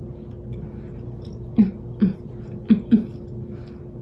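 A woman makes short, sharp throaty sounds while chewing a mouthful of steak, four of them in two pairs about a second apart, over a steady low hum.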